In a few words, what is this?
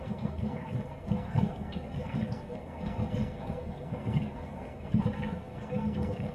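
bathtub drain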